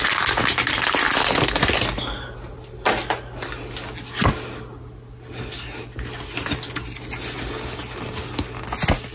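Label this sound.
card wrapper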